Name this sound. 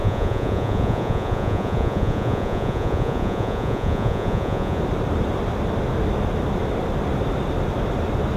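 ambient noise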